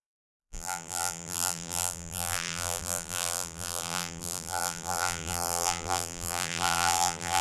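Aerosol spray can with a straw nozzle spraying onto a diesel injection pump's gear and housing. It hisses in short repeated bursts, a few a second.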